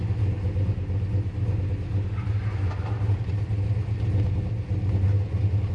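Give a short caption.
Ford F100's 429-cubic-inch small-block Ford V8 with Boss 429-style hemi heads and Dominator carburetors, idling with a steady low rumble, heard from inside the cab.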